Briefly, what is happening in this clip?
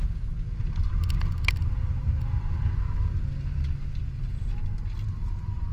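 Inside the cabin of a 2003 BMW 325i under way on a race track: its 2.5-litre straight-six running along with tyre and road noise, a deep steady rumble.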